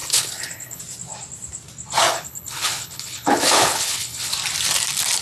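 Aluminium foil being handled on a kitchen counter: two faint, brief rustles, over quiet room tone with a faint steady high whine.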